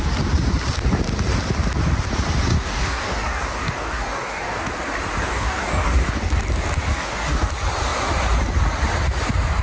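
A tall waterfall pouring into its pool close by: a loud, steady rush of falling water, with wind buffeting the microphone as a low rumble.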